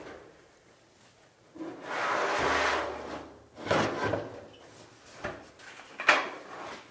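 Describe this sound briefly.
Metal dryer drum being worked out of the dryer cabinet: a run of knocks and clunks.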